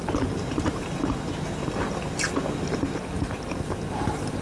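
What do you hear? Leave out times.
Close-miked eating by hand: fingers mixing rice on a metal plate, and chewing with scattered mouth clicks and smacks.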